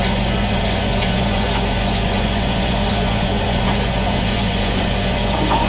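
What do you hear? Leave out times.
Ninja Woodfire grill running while it cooks on medium, a steady low mechanical hum from its fan.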